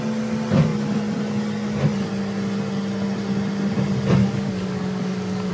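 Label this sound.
electrical hum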